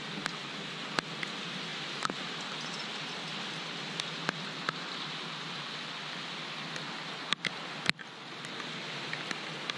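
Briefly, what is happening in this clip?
Steady rain falling, an even hiss, with scattered sharp ticks.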